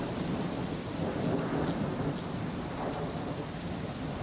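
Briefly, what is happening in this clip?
Heavy rain from a supercell thunderstorm pouring down in a steady hiss.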